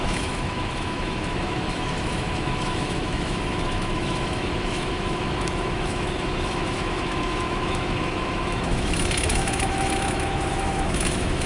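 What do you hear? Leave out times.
Interior of an express bus cruising on the highway: a steady drone of engine and tyre-on-road noise with a constant whine running through it. A few brief rattles come from the cabin.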